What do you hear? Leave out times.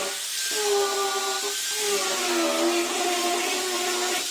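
Electric angle grinder with a sanding disc sanding pine boards: a steady high motor whine over the rasp of the disc on the wood, its pitch sagging briefly several times as the disc is pressed harder into the wood.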